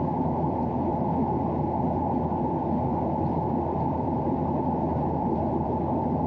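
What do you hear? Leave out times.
Steady jet airliner cabin noise, a constant low rush from the engines and airflow.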